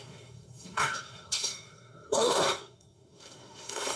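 Stainless steel cooking pot and metal bowl clanking as they are handled on a stone countertop: a knock about a second in that rings briefly, a louder clatter about two and a half seconds in, then a softer scrape near the end.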